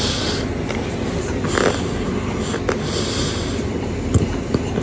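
Someone chewing a mouthful of eating chalk close to the microphone, with two breaths out through the nose and a few sharp clicks, the loudest about four seconds in.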